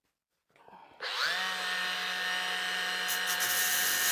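Makita 40V XGT brushless angle grinder switched on about a second in: its whine rises quickly as it spins up, then holds at a steady pitch at full speed.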